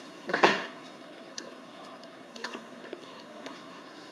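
A person biting into a steak burrito and chewing with the mouth closed: one short, sharp noise about half a second in, then a few faint, soft clicks of chewing.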